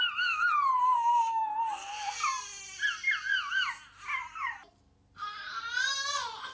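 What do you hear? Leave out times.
A small white shaggy dog howling along with a crying newborn baby: long howls that slide down in pitch, mixed with the baby's wavering cries.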